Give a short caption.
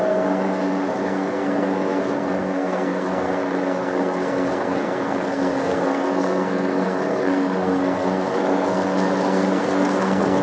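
Petrol lawn mower engine running steadily under load while cutting grass.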